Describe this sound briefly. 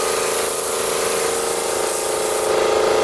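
Air spray gun hissing as it sprays finish onto wood.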